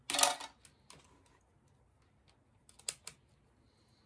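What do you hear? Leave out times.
Small hard tools and multimeter test probes clattering and knocking on a workbench as they are picked up and handled.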